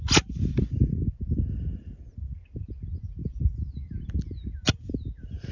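Sharp clicks from the PSA JAKL's mil-spec trigger group being worked dry: two clicks close together at the start, then one more about four and a half seconds in. Low handling and wind rumble fill the gaps between them.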